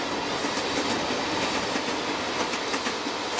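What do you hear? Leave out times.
Passenger express train hauled by a WCAM-2P electric locomotive, passing at speed.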